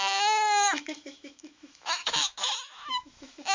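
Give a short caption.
Young baby laughing: short breathy gasps of laughter.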